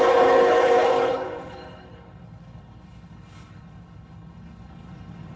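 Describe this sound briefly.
Approaching loaded coal train with a low rumble under an evenly pulsing crossing bell.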